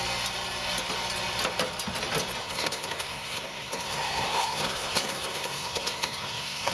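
Shredded aluminum and steel cable pieces clinking and rattling as they feed over a motor-driven Magstar magnetic drum separator and drop off, in a dense irregular patter of small metallic clicks over the steady hum of the drive motor.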